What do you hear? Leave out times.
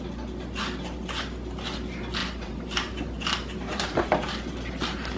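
Pepper mill grinding peppercorns, twisted by hand in short strokes.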